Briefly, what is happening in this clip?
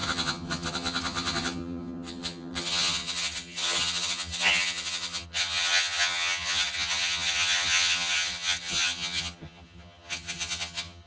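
Hand-crank winch ratcheting.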